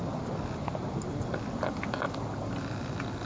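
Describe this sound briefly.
A cat eating wet meat food from a plastic tray: a few scattered chewing and lip-smacking clicks over a steady low rumble.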